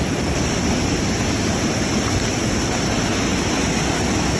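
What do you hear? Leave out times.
Mountain river water rushing, a loud steady noise of fast-flowing water.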